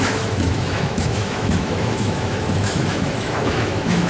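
Audience members in a hall stirring and getting up: scattered footsteps, knocks and rustling over low room noise.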